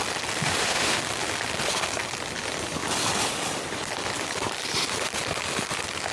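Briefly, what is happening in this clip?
Light rain falling: a soft steady hiss dotted with small ticks of drops.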